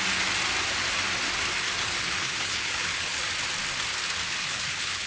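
Model train running along the layout track: a steady rushing of small wheels on rail over a low motor hum, slowly getting a little quieter.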